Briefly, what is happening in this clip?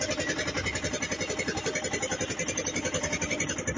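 Steady running noise of a motor vehicle on the move, engine and road noise together.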